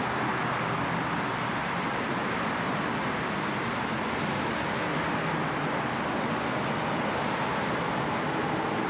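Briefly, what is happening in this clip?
Heavy freeway traffic, a loud, steady wash of cars and trucks passing on the lanes on both sides of an open-air rail platform in the freeway median.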